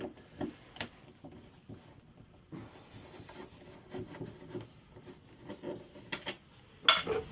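Hand screwdriver undoing the screws in a keyboard's base plate: faint scraping with scattered small clicks and taps. A louder burst of handling noise comes near the end.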